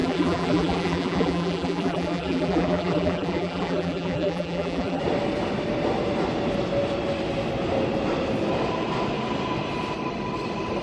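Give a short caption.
R188 subway train running alongside the platform: a steady, loud rumble of wheels on rail with thin high squealing tones over it. A motor whine sinks a little in pitch past the two-thirds mark.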